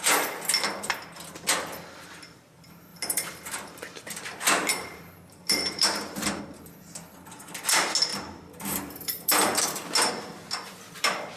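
Hotel room door being unlocked with a key and opened: a string of metal clicks and knocks from the key turning in the lock and the lever handle, with thumps and rustles of bags as it swings open.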